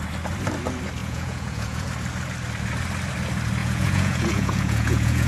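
Nissan Patrol's engine running steadily under load as it crawls through a deep mud rut, growing louder as the truck comes closer.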